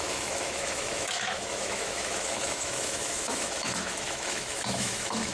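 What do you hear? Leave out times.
Beef and sweet red pepper sizzling in a wok while a wooden spatula stirs them, with several sharp scrapes and knocks of the spatula against the pan.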